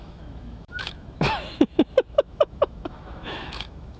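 A person laughing: a quick run of about seven short 'ha' bursts, about five a second, starting about one and a half seconds in, over a steady low background rumble.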